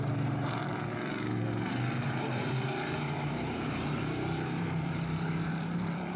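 Race pickup trucks' engines running hard together, the engine note climbing steadily as the field accelerates at the green-flag restart after a caution.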